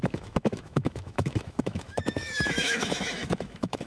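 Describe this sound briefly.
Horse hooves clip-clopping.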